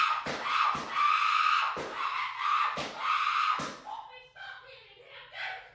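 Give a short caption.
A high-pitched voice making drawn-out vocal sounds, with many sharp knocks or smacks breaking in at uneven intervals.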